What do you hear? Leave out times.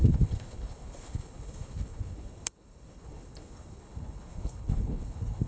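Strong wind buffeting the camera microphone in uneven gusts.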